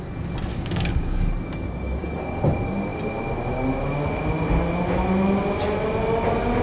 Soundscapes > Urban
TRNInt-XY Zoom H4e Subway station atmosphere SoAM Sound of Solid and Gaseous Pt 1 almost only trains
acoustic, announcement, field-recording, metro, station, subway, train, underground